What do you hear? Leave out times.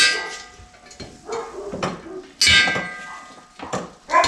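Pliers working a wheel-bearing snap ring out of a steel front hub knuckle: scraping and sharp metal clicks that ring briefly.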